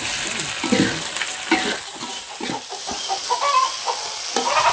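Boiled cassava leaves stir-frying in hot oil in a pan: a steady sizzling hiss, with the utensil scraping and knocking against the pan as the leaves are stirred.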